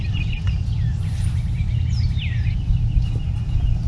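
Wild birds chirping and calling over a low steady background rumble, with a couple of calls that fall in pitch around the middle.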